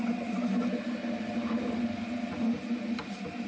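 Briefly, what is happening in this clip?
3D printer at work, its motors whirring and clicking, under several steady tones held at once: the part-cooling fan's air blowing across the half-printed pipes of a four-tone train whistle makes the print sing.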